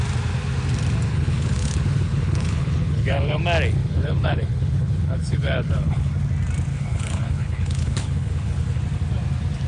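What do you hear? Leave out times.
Can-Am Maverick X3 engine running.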